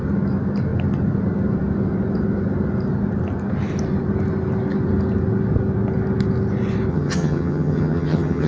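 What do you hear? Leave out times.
Scattered light clicks and crackles of a small pry tool and fingers peeling tape pieces off a tablet's circuit board, over a steady background hum.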